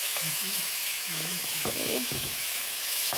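Chicken pieces stir-frying in a hot wok: a steady sizzling hiss, with a few sharp scrapes and knocks of a wooden spatula against the wok as they are stirred.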